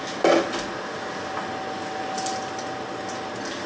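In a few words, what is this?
metal bowl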